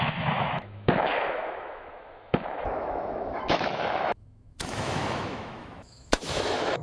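AR-15-style semi-automatic rifles firing single shots, about seven sharp cracks spaced roughly a second or more apart, each followed by a long echoing tail. The sound breaks off briefly about halfway through.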